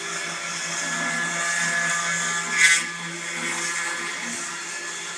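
Desktop CNC engraving machine milling a wooden plaque: the spindle motor runs with a steady hum while the engraving bit cuts the wood with a hiss, at a feed rate of F600. About two and a half seconds in there is one brief, louder scrape.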